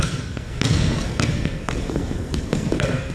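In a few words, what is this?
footsteps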